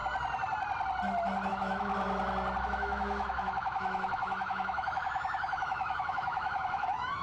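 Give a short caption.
Several fire truck and emergency vehicle sirens wail and yelp at once, their rising and falling tones overlapping.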